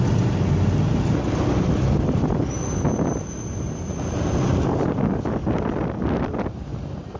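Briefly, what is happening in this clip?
Traffic and vehicle engine noise heard from a moving vehicle, with wind buffeting the microphone.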